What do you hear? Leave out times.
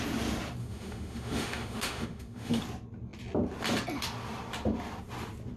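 Cardboard toy box with a clear plastic window being opened and handled, making irregular rustling, scraping and light knocks of cardboard and plastic.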